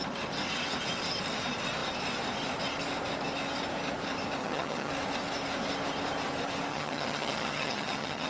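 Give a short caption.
Heavy diesel earthmoving machinery at work, a large Volvo excavator loading an articulated dump truck. The big diesel engines run under load that changes now and then, over a dense, steady rattling and clanking of metal.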